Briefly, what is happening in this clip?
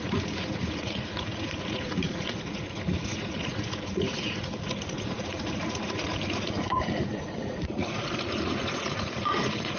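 Stew simmering in a pan.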